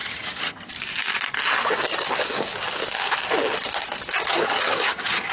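Qualatex latex modelling balloons crinkling as they are twisted by hand and rub against each other and the fingers, a dense run of irregular short crackles from about a second in, while a small bubble is twisted in for a paw.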